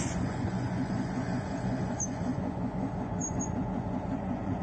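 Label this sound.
diesel locomotive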